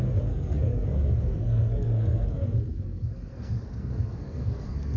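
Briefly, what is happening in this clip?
Wind buffeting the camera microphone in an uneven low rumble, over the faint chatter of a crowd of passers-by.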